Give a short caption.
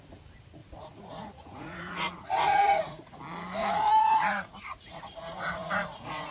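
A flock of domestic geese honking over and over.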